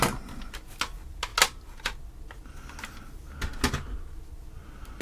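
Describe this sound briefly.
Irregular sharp clicks and taps of a hard plastic calculator case being handled and pried apart, its halves and front bezel coming loose.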